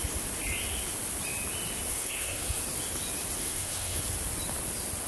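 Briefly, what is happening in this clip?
Crickets chirring in a steady, high-pitched hiss, with short bird chirps scattered through it.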